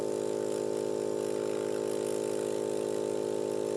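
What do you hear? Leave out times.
Surface-mount hot-air rework station running, its blower giving a steady hum with a hiss of air from the small nozzle as it heats surface-mount ferrite bead inductors on a circuit board to desolder them.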